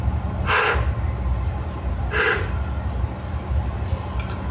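Two faint breaths through a wide-open mouth, about a second and a half apart, over a low steady hum.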